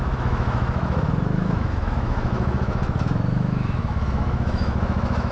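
Motorcycle engine running under way, with a fast, even low pulse, and wind rushing over the microphone.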